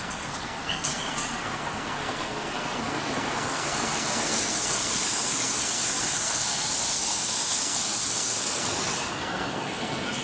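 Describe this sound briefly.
TTC subway train rolling slowly through a curve with a steady rumble and scattered clacks over the rail joints.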